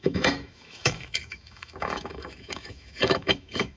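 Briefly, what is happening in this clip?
Irregular metal clinks, knocks and scraping as a steel rotary mower blade is handled and set onto the blade adapter under a Toro Recycler mower deck.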